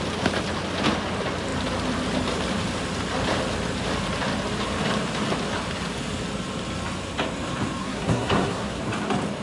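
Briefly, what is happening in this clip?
Kobelco excavator's diesel engine running steadily while it loads sand and rock into a dump truck. Sharp knocks come now and then from stones striking the truck's metal screen and bed.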